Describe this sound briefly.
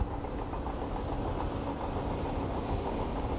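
Crawler bulldozer at work: its diesel engine running under load, with the clanking rattle of its steel tracks.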